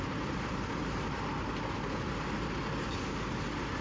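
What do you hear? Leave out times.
Steady outdoor vehicle noise.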